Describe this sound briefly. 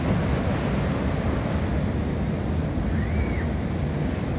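Ocean surf breaking and churning over a rocky reef shore: a steady, unbroken rushing wash of waves and foam.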